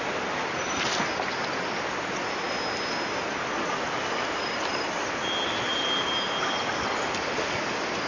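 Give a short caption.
Outdoor ambience.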